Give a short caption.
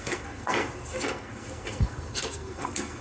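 Steel spoon clinking and scraping against a stainless steel kadhai as dry spices are stirred and fried into masala paste, in irregular clinks and scrapes.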